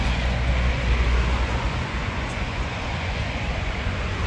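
Wind buffeting a handheld phone microphone: an uneven low rumble over a steady hiss, the rumble easing about two seconds in.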